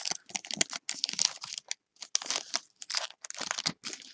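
Foil wrapper of a 2015 High Tek football card pack crinkling and tearing as it is ripped open by hand, in a quick run of irregular crackles.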